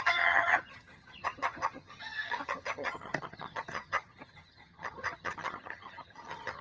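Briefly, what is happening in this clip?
Game chickens in a pen: a rooster crows several times, with hens clucking in between.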